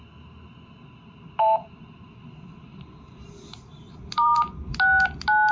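A short two-tone beep about one and a half seconds in, then four DTMF keypad tones in quick succession as keys are pressed on a Retevis RT85 handheld radio, keying touch-tone commands to an AllStar node.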